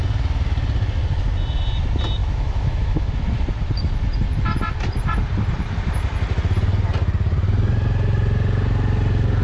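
Motorcycle running steadily while riding, heard from a camera mounted on the bike, with a heavy low rumble. A couple of brief high tones sound about one and a half and four and a half seconds in.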